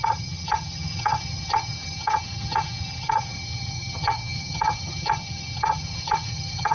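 Fujitsu MHK2048AT 2.5-inch laptop hard drive clicking about twice a second over a faint steady whine. This is the repeating head click typical of a failing drive.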